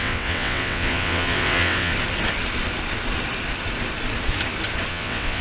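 Steady rushing of wind on the microphone of a moving mountain bike, with its tyres rolling over a concrete path.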